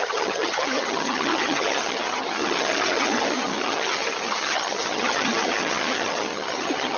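Steady rushing and splashing of river water, with a short low thud near the end.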